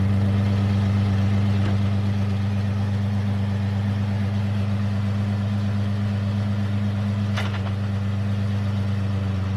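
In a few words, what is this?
car engine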